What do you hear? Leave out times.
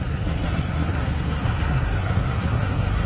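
GMC Sierra 2500HD's 6.6-litre Duramax LMM turbo-diesel V8 idling steadily, heard at the tailpipe of a 4-inch MBRP filter-back exhaust with the muffler deleted.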